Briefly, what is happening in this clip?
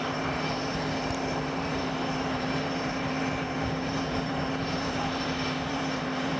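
Engine running steadily.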